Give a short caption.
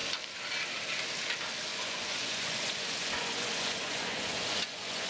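Chicken pieces deep-frying in a large wok of hot oil: a steady, dense sizzle, with a metal spatula and slotted ladle stirring through the oil.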